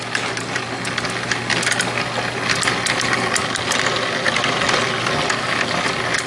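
Motorized tornado-in-a-tube toy running: its small motor whirs steadily as the water swirls in a vortex, with scattered light clicks and ticks throughout.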